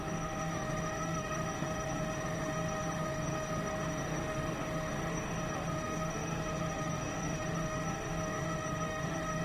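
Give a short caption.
News helicopter's engine and rotor noise: a steady drone with a constant high whine that does not change.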